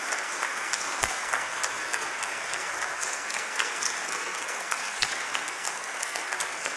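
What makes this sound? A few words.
applause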